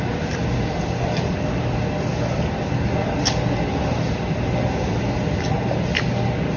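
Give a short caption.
Steady low hum of room noise, like ventilation.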